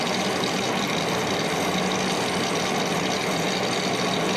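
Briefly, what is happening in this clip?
Monarch engine lathe taking a heavy turning cut on a metal bar, with chips breaking off the cutting insert: a loud, steady machining noise.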